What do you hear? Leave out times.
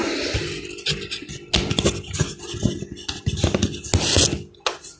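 Handling noise.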